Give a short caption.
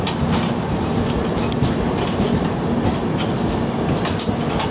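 Passenger express train heard from aboard its coach while running into a station: a steady rumble of wheels on rail with a low hum. Sharp ticks and clicks come in clusters, as the wheels run over points and crossings at the junction approach.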